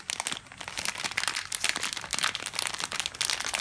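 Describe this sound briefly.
Thin plastic film wrapper crinkling and tearing as it is peeled off a bath bomb.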